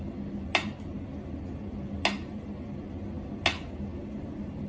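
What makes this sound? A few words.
metronome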